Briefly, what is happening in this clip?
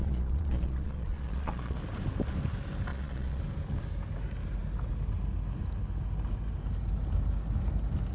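Car driving slowly along a gravel dirt road: a steady low rumble of engine and tyres on the track, with some wind noise.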